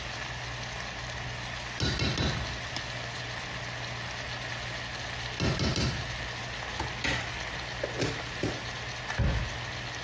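A metal spoon taps and knocks while red seasoning powder is sprinkled over food in a frying pan. The knocks come in two quick groups of two and a half, about one and a half and five and a half seconds in, then as single knocks, over a steady faint sizzle from the pan.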